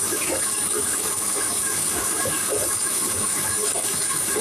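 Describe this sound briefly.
Hoover front-loading washing machine drum tumbling a wet load, with water sloshing and clothes dropping in irregular soft splashes and thuds, over a steady high hiss.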